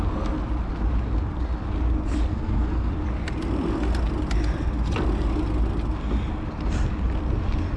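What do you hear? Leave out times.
Riding noise from a bicycle on an asphalt trail: a steady low rumble of wind on the microphone and tyres rolling on pavement. Scattered short clicks and knocks from the bike run through it.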